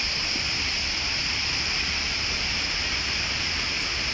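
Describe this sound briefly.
A steady chorus of insects makes a continuous high-pitched drone.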